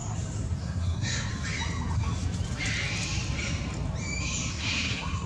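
Four harsh, raspy screeching animal calls in a row, each lasting about a second, over a steady low rumble.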